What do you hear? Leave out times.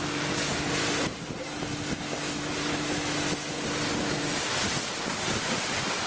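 Motorboat engine running with a steady drone over rushing water and wind buffeting the microphone.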